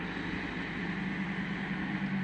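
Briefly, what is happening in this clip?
An engine running steadily with a low hum.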